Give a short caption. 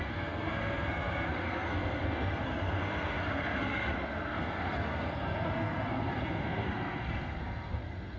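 Boeing 737 MAX 8's twin CFM LEAP-1B turbofans at takeoff power.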